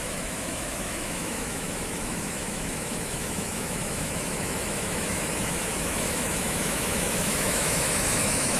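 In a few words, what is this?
waterfall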